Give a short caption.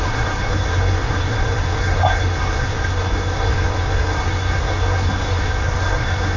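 Steady electrical mains hum with a few faint, thin steady tones above it and an occasional faint tick.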